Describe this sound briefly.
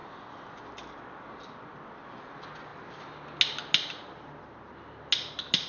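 Light wooden knocks as kindling sticks are set against each other in a brick oven.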